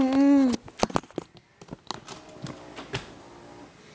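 A brief untranscribed vocal sound, then a few sharp mechanical clicks and clunks of a VCR loading a VHS cassette and starting playback, with a faint whir; it settles to a low hum near the end.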